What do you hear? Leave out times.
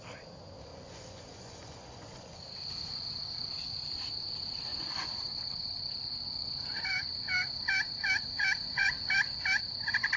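Wild turkey calling close by.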